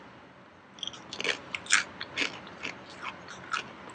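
Crispy cauliflower snack being bitten and chewed close to the microphone: a faint, irregular run of sharp crunches that starts about a second in.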